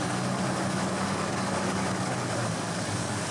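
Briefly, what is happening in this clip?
Ford 351M V8 idling after a carburettor rebuild, with a slight surge.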